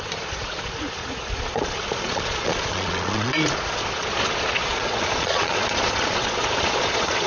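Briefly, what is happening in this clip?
A pot of fish stew simmering over an open wood fire, a steady sizzling hiss, with scattered sharp clinks and knocks of a metal spoon against the aluminium pot as fried fish are laid in and the gravy is stirred.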